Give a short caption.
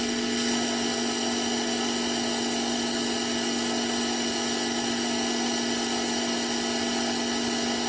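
Metal lathe running under power, turning a metal bar: a steady motor and gearing whine with a cutting hiss. The level shifts slightly a few times.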